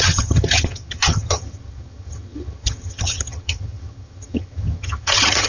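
Irregular rustling, scraping and crinkling handling noises in short bursts: a cluster at the start, scattered bits in the middle, and a denser run about five seconds in.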